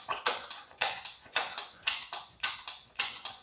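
Hand-operated gear oil pump on top of a fluid bottle, being worked to pump automatic transmission fluid into the transmission fill hole: an even run of short clicking strokes, about four a second.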